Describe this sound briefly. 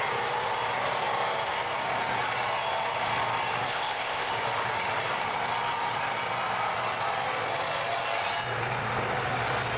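Circular saw blade ripping a thick hardwood slab lengthwise, a steady, loud cutting noise.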